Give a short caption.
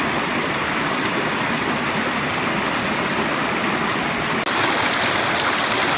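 Small mountain creek running over rocks and riffles.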